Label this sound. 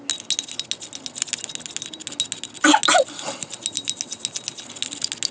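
stirring in bowl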